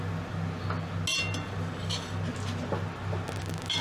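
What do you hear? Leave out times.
A metal spoon clinking and scraping against a glass mixing bowl several times.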